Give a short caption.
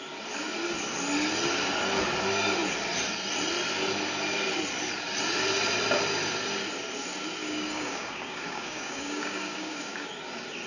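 Electric motor of an HPI Sprint 2 RC drift car whining up and down in quick throttle bursts, with tyre scrub on a concrete floor.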